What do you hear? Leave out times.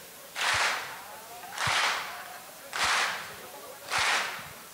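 Finger snaps and hand claps from a hall audience keeping a slow, steady beat.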